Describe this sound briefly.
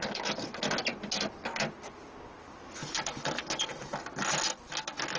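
Metal clattering and clicking as an aluminium sewing-machine carrying case and the machine on its metal base are handled, in irregular bursts of knocks and rattles.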